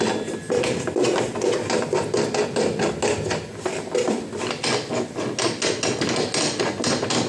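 Metal parts of a small benchtop wood lathe (Parkside PDM 600 C3) clicking and rattling as the tailstock is loosened and the turned workpiece is taken off between the centres. It opens with a sharp knock, then runs on as irregular clicks, a few a second.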